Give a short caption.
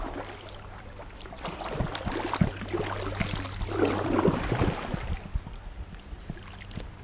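A kayak being paddled: paddle strokes splash and drip in the water.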